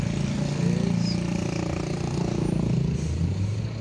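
Motor vehicle engines running on the street, a steady hum with an engine note that rises about three and a half seconds in as a vehicle speeds up.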